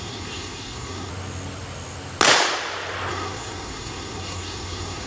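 A single shot from a black-powder cap-and-ball percussion revolver loaded with fine birdshot, about two and a half seconds in, its report dying away over about half a second.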